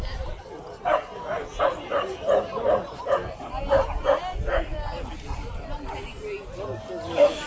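A dog barking repeatedly in the background, about two barks a second, which stops about five seconds in.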